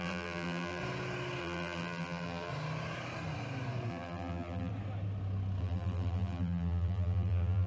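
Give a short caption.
Off-road 4x4 engines running hard under load, revving up and down, as two vehicles climb through mud coupled together, one towing the other.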